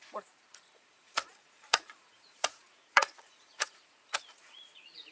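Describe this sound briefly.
Wooden pestle pounding pieces of raw chicken in a stone mortar.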